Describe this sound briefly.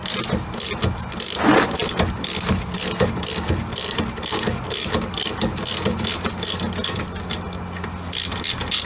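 Socket ratchet clicking as the rear brake caliper bolts are undone.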